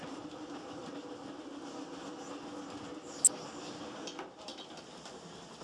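GWR steam railmotor running along the track, heard from inside its driving cab: a steady rumble of wheels on rail with a low hum that fades out about four seconds in. A single sharp click comes about three seconds in.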